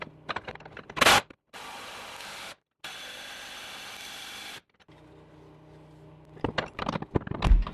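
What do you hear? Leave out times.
Hand work mounting a compressor bracket under a pickup: scattered clinks and knocks of tools and metal parts.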